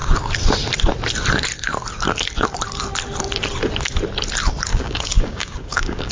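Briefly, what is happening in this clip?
Close-miked biting and chewing of a crunchy food: dense crackling crunches and mouth clicks, with louder sharp bites standing out here and there.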